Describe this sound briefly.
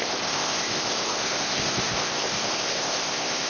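Steady rushing of water tumbling down a rocky stream cascade.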